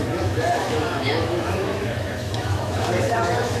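Indistinct chatter of several people talking in a room, over a steady low hum.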